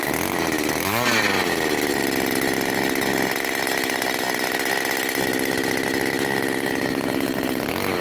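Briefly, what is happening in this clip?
Small two-stroke petrol engine of an earth auger running, revved up and let back down to idle several times by the throttle.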